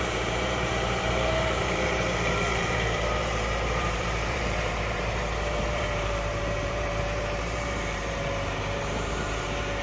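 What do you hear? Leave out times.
John Deere compact utility tractor's diesel engine running steadily as the tractor drives with a loaded front-loader bucket, a whine over the engine hum drifting slightly up and down in pitch.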